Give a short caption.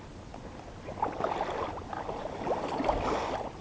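Two bursts of water splashing close by.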